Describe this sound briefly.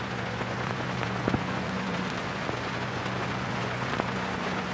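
Old film soundtrack noise: a steady hiss and low hum with scattered crackles and a few sharp clicks.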